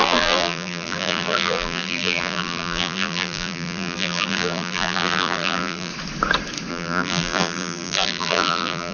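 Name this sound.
bird calls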